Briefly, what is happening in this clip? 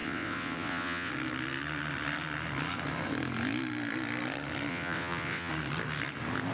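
Motocross bike engines revving hard, their pitch sweeping up and down again and again as the riders accelerate, shift and back off around the track.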